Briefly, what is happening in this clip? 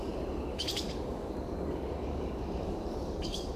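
Several birds chirping and whistling, with short sharp calls and a few falling whistles scattered throughout.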